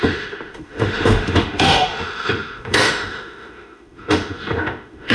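GE Profile dishwasher door being worked off its hinges and slid onto a countertop: a series of knocks and clunks with scraping and rattling in between, the loudest about one and a half to two and a half seconds in.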